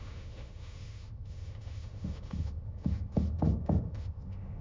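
A paintbrush rubbing and swishing across the bare wood of a cutting board, brushing on a thin, watery milk-paint stain. A few light knocks come between about two and four seconds in.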